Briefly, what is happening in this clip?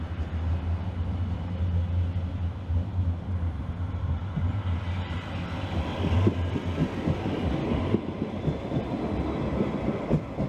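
CAF Urbos 3 light-rail tram running past on grass-covered track.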